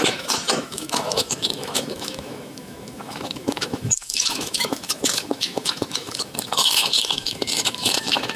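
Close-up crunching, crackling and wet chewing as raw marinated mantis shrimp are pulled from their shells and bitten, in clusters of sharp crackles with a quieter stretch in the middle. The sound cuts off suddenly near the end.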